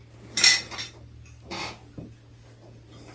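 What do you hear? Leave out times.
Irregular metallic clinks, clicks and knocks as a Veritas low angle jack plane is handled on a wooden workbench and its thick blade and lever cap are fitted.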